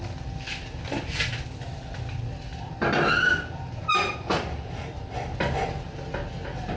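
Metal spatula stirring in a wok of eggplant in sweet soy sauce, with scattered knocks and scrapes against the pan and a louder squeaky scrape about three seconds in. A steady low hum runs underneath.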